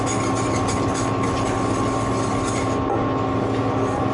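Metal balloon whisk stirring in a stainless steel saucepan, with faint light clinks of wire against the pan, as dry caramel is deglazed with orange juice. One light knock about three seconds in.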